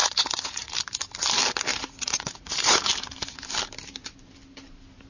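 Foil wrapper of a Panini Select basketball card pack torn open and crinkled by hand, a dense crackling rustle that stops about three and a half seconds in.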